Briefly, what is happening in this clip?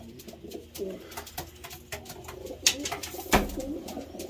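Racing pigeon cocks cooing in a loft, the low repeated coos of males claiming newly opened nest boxes, with occasional short sharp clatters.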